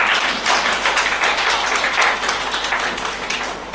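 Applause: a run of hand claps, loudest at the start and dying away shortly before the end.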